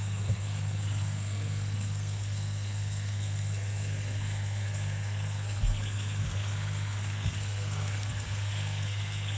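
Steady low hum with insects ticking and trilling over it.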